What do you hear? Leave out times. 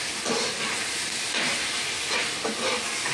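Soft rustles and light taps of hands laying apple filling along a sheet of thin stretched pastry dough, over a steady hiss.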